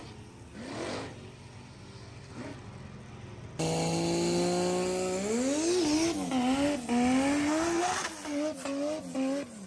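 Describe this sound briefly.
Drag-race car engines revving hard, the pitch swinging up and down again and again.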